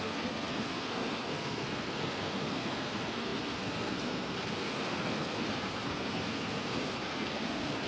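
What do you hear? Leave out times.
Rushing water of a shallow mountain torrent pouring over stones and riffles, a steady hiss.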